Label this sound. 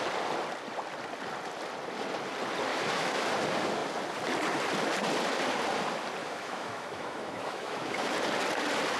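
sea waves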